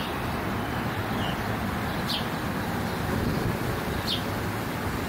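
A small bird chirping: a few short, high, downward-sliding chirps, the clearest about two and four seconds in, over a steady background hiss.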